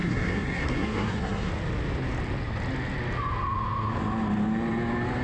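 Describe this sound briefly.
Rotax DD2 kart's 125 cc two-stroke single-cylinder engine at racing speed, heard from onboard.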